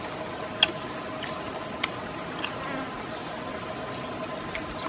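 Insects droning steadily in the forest, including a high, even whine, with a few short clicks about one and two seconds in.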